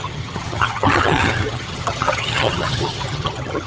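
Wooden canoe paddle strokes through calm water, with water trickling off the blade and one louder splash a little after a second in.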